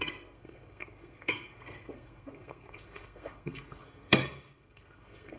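Several short clinks of plates and cutlery on a table. The loudest, a sharp ringing clink about four seconds in, comes as a plate is set down.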